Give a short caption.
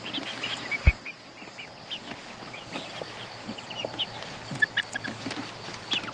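A flock of young chickens peeping and cheeping while foraging in grass: many short, high calls scattered throughout.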